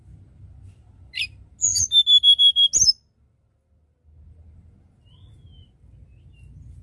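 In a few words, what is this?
flycatcher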